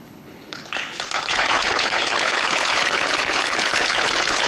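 Audience applause: a few scattered claps about a second in quickly swell into steady, dense clapping.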